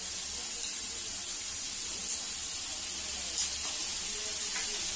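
Chicken Manchurian balls and vegetables frying in a kadai with tomato ketchup just added: a steady sizzling hiss, with three sharp clicks.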